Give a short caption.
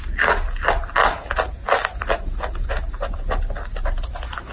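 A young macaque biting and chewing dried red jujubes close up: steady crackling, crunchy chewing with several louder bursts of bites.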